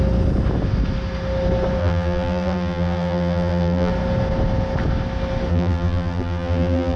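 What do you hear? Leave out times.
Heavy equipment's diesel engine running steadily with a constant whine over the drone.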